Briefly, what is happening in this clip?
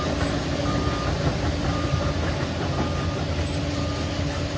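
Liebherr PR 746 crawler dozer's diesel engine running steadily under load.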